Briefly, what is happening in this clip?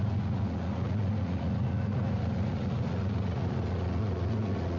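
Diesel locomotives of a heavy container freight train running under load: a steady, loud, low engine drone.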